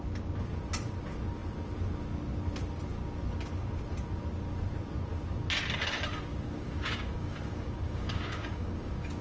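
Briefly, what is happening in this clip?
Scattered metallic clanks and clinks of tools and a steel floor jack being handled, over a steady low hum.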